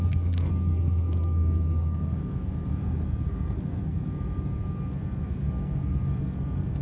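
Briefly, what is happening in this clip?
Jet airliner taxiing after landing, heard from inside the cabin: a steady low engine rumble with a low hum that slowly falls in pitch, and a thin steady whine above it.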